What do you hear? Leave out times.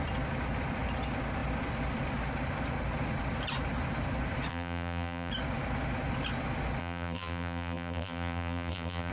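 Semi-truck tractor's diesel engine idling steadily, a continuous low drone. A scattering of short sharp clicks rises over it.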